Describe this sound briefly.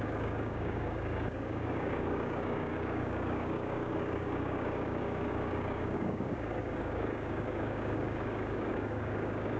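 Lobster boat's engine running steadily: a low, even drone.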